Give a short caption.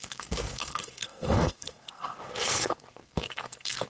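Close-miked chewing of cheesy instant ramen noodles: irregular wet clicks and short crunchy bursts, with chopsticks working the noodles in the pan.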